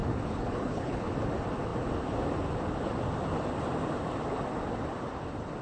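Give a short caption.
Sea surf breaking and foaming among shoreline boulders.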